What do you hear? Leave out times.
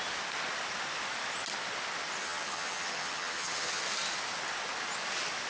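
Dry leaves rustling and twigs snapping as a fire is laid by hand, with a handful of sharp snaps spread through.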